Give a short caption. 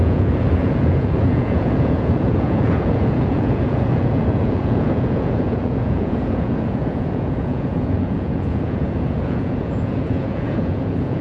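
Double-stack intermodal container well cars of a freight train rolling past, a steady loud noise of steel wheels running on the rails.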